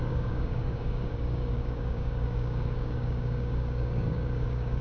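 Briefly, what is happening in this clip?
Kawasaki Z900RS's inline-four engine running steadily through its 4-into-1 exhaust as the bike rolls along at low speed, an even, unchanging drone.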